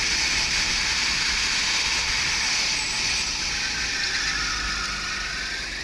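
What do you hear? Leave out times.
Go-kart engine running at speed through corners, heard from a camera mounted on the kart, with wind rumbling on the microphone.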